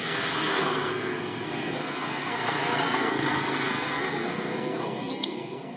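Distant engine noise from passing traffic swells and fades over several seconds. Near the end come two short, arched, high bird chirps, the second one the loudest sound.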